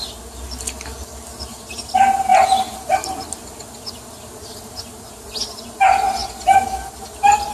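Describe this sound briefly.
Bees buzzing faintly and steadily in a blossoming fruit tree.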